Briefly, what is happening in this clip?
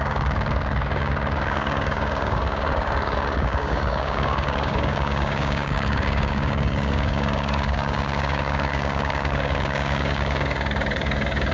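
Light helicopter approaching and landing: a steady rotor beat and engine noise that grow louder as it comes close.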